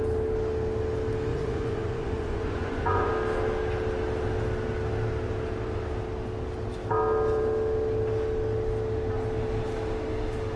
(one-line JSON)
{"title": "Heraklion, Downtown, near Agios Minas Cathedral - bell", "date": "2012-10-28 11:20:00", "description": "striking a bell standing on a pedestal. recorder inside the bell", "latitude": "35.34", "longitude": "25.13", "altitude": "32", "timezone": "Europe/Athens"}